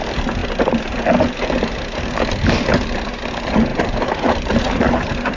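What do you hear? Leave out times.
Mountain bike descending a rough dirt singletrack: tyres rolling over dirt, roots and rocks, with the frame and parts rattling and frequent sharp knocks from the bumps.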